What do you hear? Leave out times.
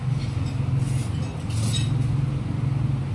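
Engine of a large road vehicle running on the street, a steady low rumble that wavers in strength.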